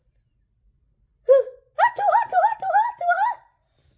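A person's voice making nonverbal sounds: one short vocal sound about one and a half seconds in, then a quick string of about five high, rising-falling hiccup-like sounds.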